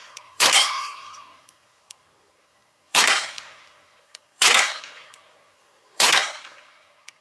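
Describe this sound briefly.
Smith & Wesson FPC folding pistol carbine firing eight aimed shots.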